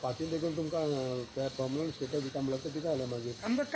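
A man speaking, over a steady background hiss.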